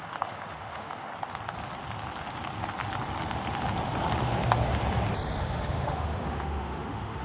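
Pickup truck driving past on a gravel road: tyres crunching and pinging on the gravel over a low engine rumble, growing louder to a peak about four and a half seconds in as it passes, then fading as it moves away.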